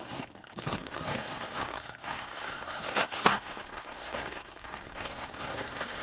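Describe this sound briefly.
Close, crinkling rustle, as of something being handled against the microphone.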